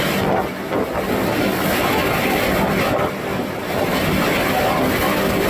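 Hurricane wind with driving rain, a loud steady rush that eases briefly about half a second in and again around three seconds in.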